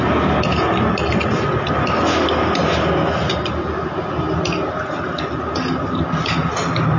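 A person eating fried chicken and rice: chewing, with irregular small clicks and light clinks of a metal spoon against a plate, over a faint steady hum.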